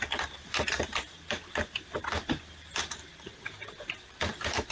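Typing on a computer keyboard: irregular key clicks with short pauses, a quicker cluster near the end.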